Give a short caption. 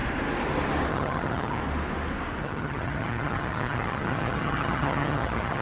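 Street traffic: cars passing along the road, the tyre and engine noise swelling and fading a few times, with wind rumbling on the microphone.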